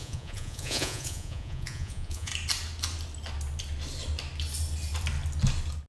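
Bare hand mixing rice into fish curry on a plate, with stacked metal bracelets and rings jingling and clicking. A steady low hum runs underneath.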